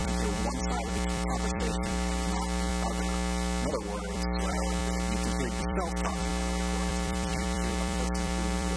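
Steady electrical mains hum, a low buzz with many overtones, holding at an even level throughout.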